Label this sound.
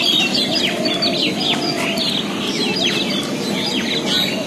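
bird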